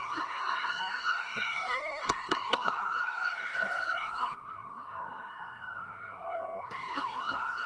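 Police siren wailing, its pitch slowly rising and falling, overlaid with a second, faster up-and-down siren tone and scattered sharp clicks.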